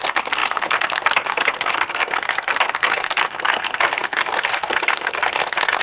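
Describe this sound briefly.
A large crowd clapping, dense and steady throughout with no let-up.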